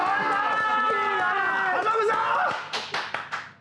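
Several men cheering and shouting in long, held calls, greeting a wrestler's ring introduction. A handful of hand claps follow about three seconds in, and the sound fades out just before the end.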